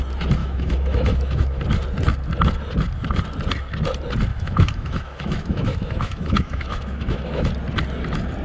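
Footsteps at a steady walking pace on a concrete sidewalk, about two steps a second, over a steady low rumble.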